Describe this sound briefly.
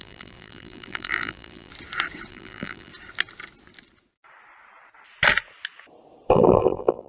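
Underwater, faint scattered clicking.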